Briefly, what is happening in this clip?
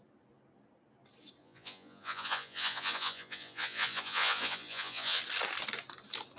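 A baseball card pack's wrapper being torn open and crinkled by hand.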